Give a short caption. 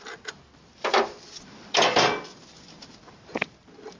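Clinks and clanks of steel lathe change gears, nut and spanner being handled as the large 127/125-tooth compound change gear is taken off its stud to be turned round.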